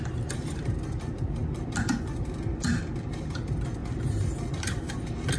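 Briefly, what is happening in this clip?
Strokes of the abrasive on a KME guided sharpener's rod carrier drawn along the edge of an ESEE 4 knife: a steady run of small, irregular clicks and light scrapes.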